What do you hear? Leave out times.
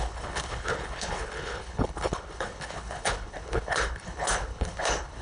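A large kitchen knife stabbing and cutting into a canvas sneaker, with scattered knocks, scrapes and tearing; sneakers shuffle on a hard floor.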